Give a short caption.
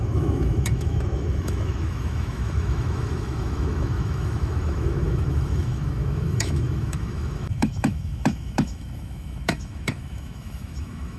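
Noodles being stirred in a thin aluminium pot on a portable butane stove, over a steady low rumble.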